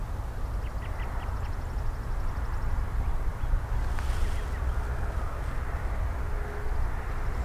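Outdoor pond-bank ambience with a steady low rumble, with a few faint high bird chirps about half a second in and a short sharp sound about three and a half seconds in.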